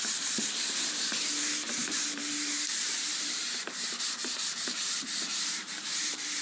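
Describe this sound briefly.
Handheld whiteboard eraser wiping marker off a whiteboard: a dry, hissing rub in quick, repeated back-and-forth strokes.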